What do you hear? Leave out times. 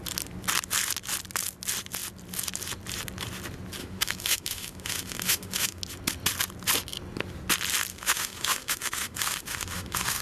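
Leather-soled Sebago beefroll loafers stomping on and grinding paper packets of instant oatmeal against concrete: continuous rapid crunching and crackling as the paper tears and the dry oats are crushed.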